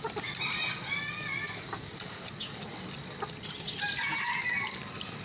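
A rooster crowing in the background: one drawn-out crow, then a second, shorter call about four seconds in, with scattered light clicks between.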